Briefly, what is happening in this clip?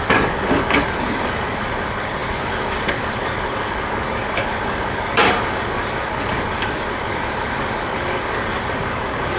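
KiHa 40 diesel railcars idling with a steady drone, while metal clanks ring out at irregular intervals from the coupling work between the two cars' ends.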